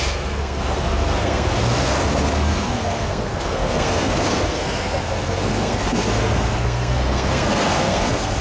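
Small waves breaking and washing up a sandy beach, a steady surf wash that swells and eases, with wind rumbling on the microphone at times.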